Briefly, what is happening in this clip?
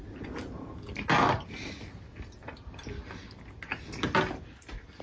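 Scattered quiet clicks and knocks of plates and forks being handled on a kitchen worktop.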